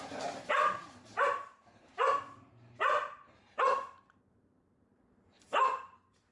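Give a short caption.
A dog barking.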